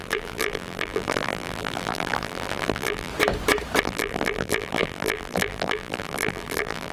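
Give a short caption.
Kitchen knife chopping garlic and green chilli on a wooden cutting board.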